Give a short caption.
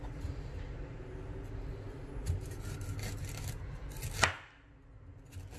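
Kitchen knife slicing the skin off a ginger root on a wooden chopping board: scraping cuts with a few sharp taps of the blade on the board.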